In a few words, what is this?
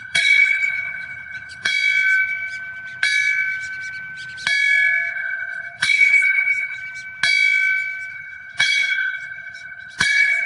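bell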